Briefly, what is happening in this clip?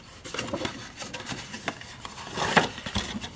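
Stiff white cardstock rustling, with soft scattered taps and clicks as hands handle the folded pieces on a craft mat.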